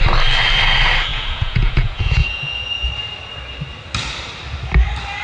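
Volleyball being played on a sports-hall wooden floor: the ball is struck and thuds several times, with a loud thump about five seconds in and a brief high squeak near the middle, all echoing in the large hall.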